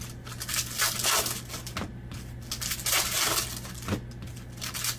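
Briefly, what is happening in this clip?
Trading-card pack wrappers being torn open and crinkled by hand.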